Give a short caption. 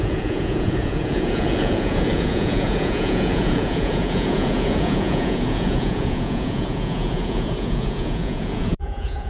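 Diesel locomotives running past on the track, heavy engine and wheel noise in three separate passes that cut in abruptly.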